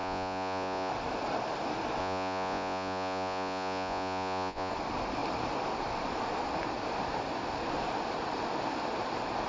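Waterfall pouring down a rock face into a plunge pool: a steady, even rush of falling water.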